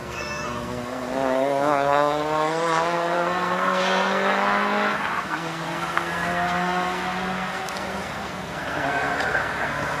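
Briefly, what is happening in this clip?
Cars lapping a race circuit at full throttle.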